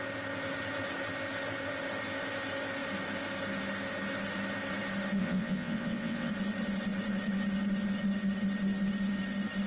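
Metal lathe running with a bar in a four-jaw chuck while the tool takes a turning cut. A strong low hum sets in about two and a half seconds in, and a fine rapid rattle joins about halfway through: light chatter that persists even with the chuck moved closer to the spindle bearing.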